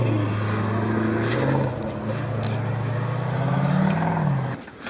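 Lifted Ford F-250 pickup's engine running steadily under load as it drives through deep snow, its pitch climbing a little about four seconds in. The engine sound cuts off suddenly near the end.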